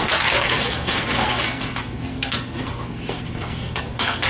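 Crisp crackling and crunching of Yuki no Yado rice crackers and their plastic snack bag being handled, loudest in a burst just after the start, then a few scattered crackles.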